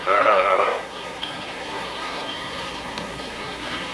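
A single bleat from a farm animal, under a second long, shortly after the start, over a faint steady outdoor background.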